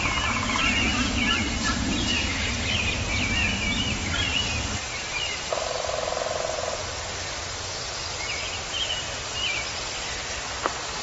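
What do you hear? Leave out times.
Wild turkeys calling.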